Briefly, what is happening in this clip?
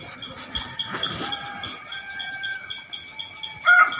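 Crickets and other insects chirping steadily in a continuous night chorus.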